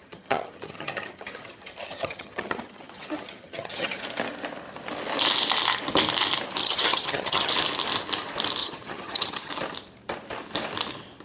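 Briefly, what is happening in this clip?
Cinnamon Toast Crunch being handled: its plastic inner bag crinkling and the dry cereal squares clattering into a plastic bowl.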